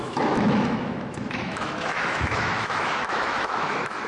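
A couple of sharp thuds of a tennis rally ending at the start, then spectators applauding with dense clapping from about one and a half seconds in.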